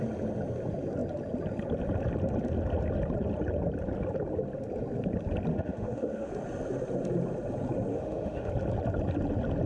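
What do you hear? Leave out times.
Scuba regulator breathing heard underwater, muffled through the camera's waterproof housing.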